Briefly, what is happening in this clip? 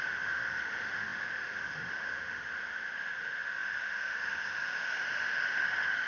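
Riding noise of an electric bicycle climbing a steep street in traffic: a steady high whine and hiss with road rumble.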